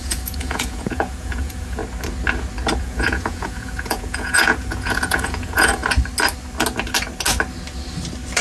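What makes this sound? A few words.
metal hardware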